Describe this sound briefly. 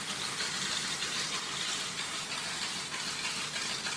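Ford 8BA flathead V8 in a 1929 De Soto race car idling steadily through its open exhaust.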